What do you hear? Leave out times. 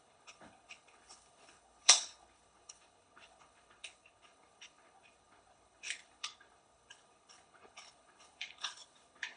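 Thin drinks-can aluminium being bent and crimped by hand and with small pliers: irregular light clicks and crinkles of the metal, with a few sharper clicks standing out.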